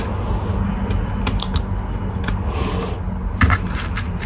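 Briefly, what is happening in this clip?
Small plastic fuse beads being set by hand onto a plastic pegboard: light, irregular clicks.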